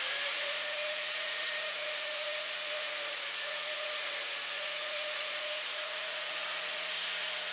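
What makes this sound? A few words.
angle grinder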